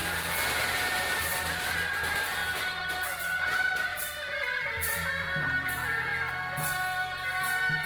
Sec., Xiyuan Rd., Wanhua Dist., Taipei City - Traditional temple festivals
Taipei City, Taiwan, 4 December